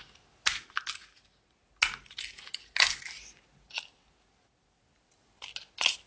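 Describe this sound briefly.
Sharp plastic clicks and rattles from a small multi-compartment plastic box of rhinestones and nail charms being handled, with metal tweezers tapping and picking among the stones. The sounds come in several quick clusters.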